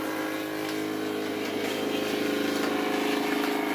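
A multipurpose woodworking machine's electric motor and cutter head running steadily, a dense mechanical hum that grows a little louder about two seconds in.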